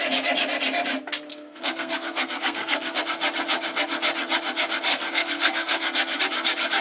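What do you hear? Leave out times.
Hand saw cutting through plywood with quick, steady back-and-forth strokes.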